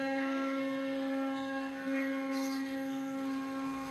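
A steady, even-pitched hum with a stack of overtones.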